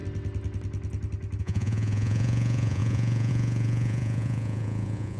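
ATV engine running while pulling through mud. It pulses at first, opens up louder about one and a half seconds in, then fades steadily as the machine drives away.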